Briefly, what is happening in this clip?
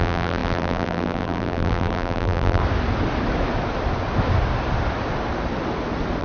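Fast river water rushing through a rocky riffle, with gusty wind buffeting the microphone in low rumbles.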